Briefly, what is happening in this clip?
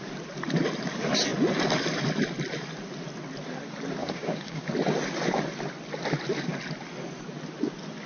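Shallow water sloshing and splashing around a hooked silver salmon being played on a fly rod, with a few louder splashes as the fish thrashes at the surface.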